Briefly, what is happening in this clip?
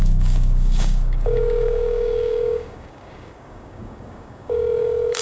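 Mobile phone ringing tone heard in the earpiece.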